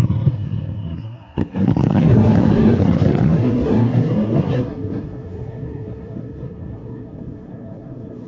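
Fireworks shells bursting overhead: a continuous low rumble with crackle, broken by one sharp bang about a second in, then dying down to a quieter rumble about four and a half seconds in.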